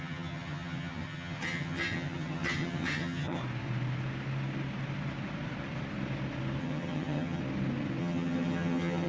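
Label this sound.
hammer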